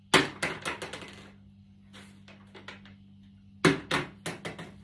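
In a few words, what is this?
bottle flip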